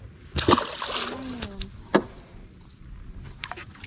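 A splash in the water about half a second in as a largemouth bass is let go back over the side, followed a second later by a single sharp knock.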